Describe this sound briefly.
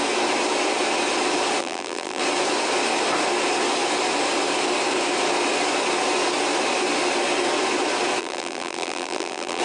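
Steady rushing noise of a water softener running its regeneration (self-cleaning) cycle.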